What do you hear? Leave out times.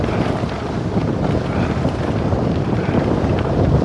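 Wind rushing over the camera microphone as a cyclocross bike descends fast on a gravel road. The wind is mixed with the rumble of tyres on loose gravel and small scattered clicks.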